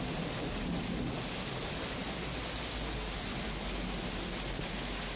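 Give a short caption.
Steady hiss of heavy wet snow and rain falling onto the ground, balcony and trees.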